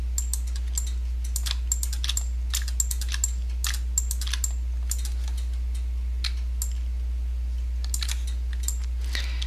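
Irregular clicking of a computer keyboard and mouse, single clicks and short clusters with gaps between them, over a steady low hum.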